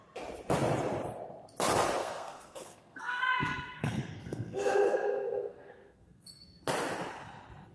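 Badminton racket strings hitting a shuttlecock in a rally, a series of sharp cracks that ring out in the echoing hall, the loudest about one and a half seconds in and near the end. Short shouts from the players come in the middle, around the smash.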